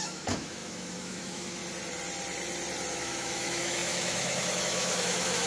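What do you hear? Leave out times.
Porsche Cayenne S 957's V8 idling steadily on its first start after the intake ports were cleaned of carbon, while the loosened carbon burns off.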